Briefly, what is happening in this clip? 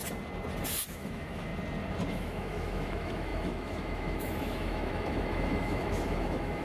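A pair of EMD SD50-2 locomotives with 16-cylinder diesel engines rumbling as they roll slowly past, with a steady high-pitched whine over the engine sound.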